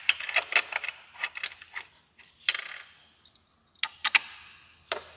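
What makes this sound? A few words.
bolt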